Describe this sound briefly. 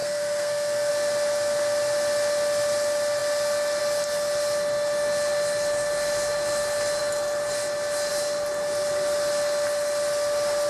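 Electric blower forcing air into a forge fire: a steady whine over a rushing hiss of air.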